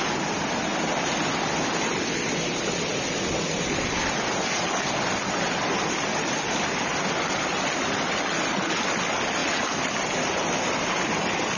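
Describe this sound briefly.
A shallow rocky stream rushing and splashing over small cascades: a steady, even wash of water, with a steady high hiss above it.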